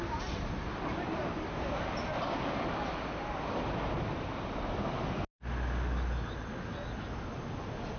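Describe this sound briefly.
Busy city street ambience: steady traffic noise with passers-by talking.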